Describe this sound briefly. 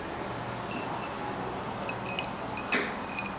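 A few light clinks and small knocks of a drinking glass and a ceramic bowl as water is poured over coffee granules, with faint bright ringing between them.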